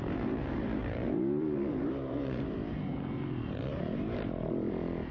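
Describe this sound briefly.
Motocross bike engine heard up close from on board, revving up and dropping off again and again as the rider works the throttle through the track.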